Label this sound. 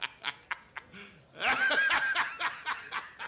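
laughter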